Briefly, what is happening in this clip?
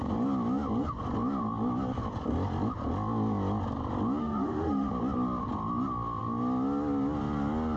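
Dirt bike engine running while riding a trail, its revs rising and falling with the throttle.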